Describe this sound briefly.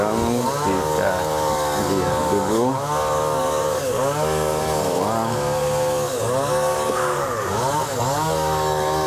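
Yamaha outboard motor running on a small boat.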